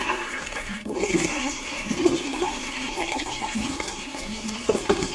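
Hot cooking oil sizzling steadily in the steel pot of an electric multicooker as green plantain chunks are pre-fried. A few sharp clicks and spatters come near the end as more plantain pieces are dropped into the oil.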